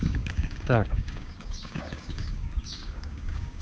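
Footsteps on an asphalt lane, a steady series of short knocks a couple of times a second, with low wind rumble on the microphone.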